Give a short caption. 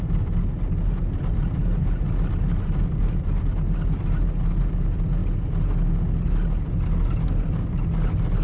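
Steady low drone of a four-wheel-drive vehicle's engine and tyres on a snow-covered road, heard from inside the cabin while driving at an even pace.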